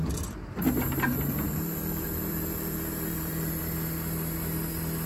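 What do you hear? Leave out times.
Hydraulic wheel-lift boom of a Jerr-Dan self-loader tow body being worked, with the 2016 Ford F-350's 6.7 Power Stroke diesel running.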